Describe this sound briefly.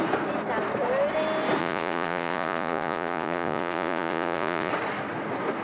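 Miniature park train running, heard from aboard an open passenger car: a steady rumble and rattle of its wheels on the rails.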